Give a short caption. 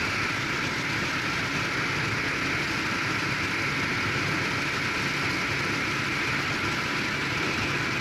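Racing go-kart's engine running under power as the kart laps the circuit, recorded on board: a steady rush of engine and wind noise with little change in level.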